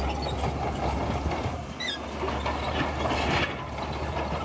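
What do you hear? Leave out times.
Heavy diesel earthmoving machinery running steadily under load, a constant low engine drone with scattered high metallic squeaks and clanks.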